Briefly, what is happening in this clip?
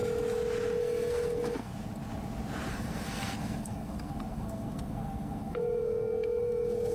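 Telephone ringback tone on a phone's speakerphone.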